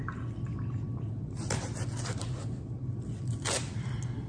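Kitchen knife slicing through the juicy flesh of a ripe Sugar Baby watermelon with wet squishing sounds, and two sharp knocks about two seconds apart as the blade goes through. A low hum runs underneath.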